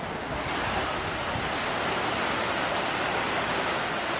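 Fast, shallow stream rushing over rocks past a wooden water wheel: a steady, even rush of water.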